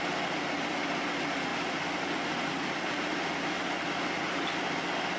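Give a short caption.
Frick 00 circular sawmill running steadily, its power unit and spinning head saw making an even mechanical sound with no clear change.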